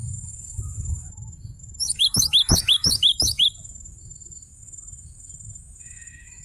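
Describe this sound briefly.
Cinereous tit (gelatik batu) singing.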